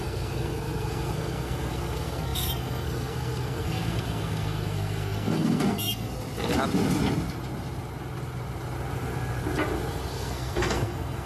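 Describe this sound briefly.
Diesel engines of a Komatsu HB205-1 hybrid excavator and a dump truck running steadily while the excavator digs and loads soil into the truck. A few sharp knocks and clatters come through.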